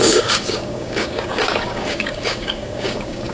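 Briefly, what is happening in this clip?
Close-up eating sounds: biting and chewing king crab legs.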